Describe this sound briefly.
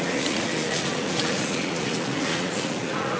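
Wire shopping trolley rolling across a supermarket floor: a steady rattling rumble from its wheels and basket.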